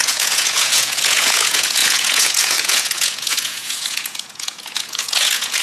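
Baking paper crinkling and rustling as it is opened out by hand and a spatula is slid across it under the bagels, a dense run of small crackles.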